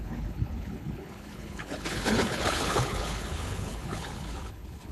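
A man jumping off a catamaran's bow into the sea: a splash about one and a half seconds in, then churning water that fades over the next two or three seconds, under a steady low rumble.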